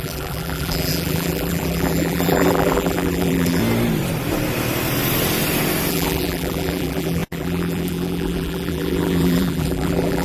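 Auto rickshaw's small engine, heard from inside the open cab, running over road noise. Its pitch climbs as it accelerates and then drops, twice, with a brief break in the sound between the two.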